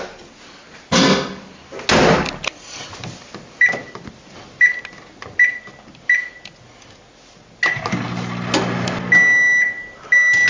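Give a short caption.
Over-the-range microwave oven being worked.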